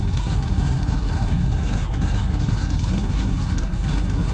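A vehicle engine idling steadily, with a low, even note that does not change.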